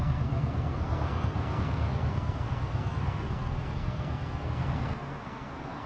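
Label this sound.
traffic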